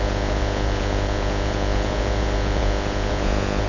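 Steady low electrical hum with a faint hiss underneath, holding at an even level throughout.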